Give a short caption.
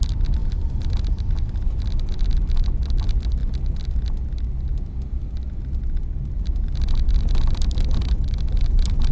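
Car driving, heard from inside the cabin.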